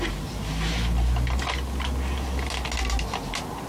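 Irregular sharp plastic clicks and rattles from a Nerf blaster being handled, as an attachment is worked at to pull it off. A low rumble sits under the clicks for the first three seconds or so.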